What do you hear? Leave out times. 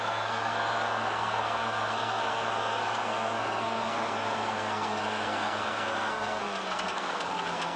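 Large diesel tractor engine running steadily.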